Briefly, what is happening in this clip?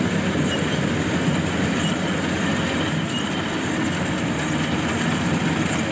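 Kubota DC-105X combine harvester running steadily while cutting and threshing rice: a loud, even mechanical drone of engine and threshing machinery with no breaks.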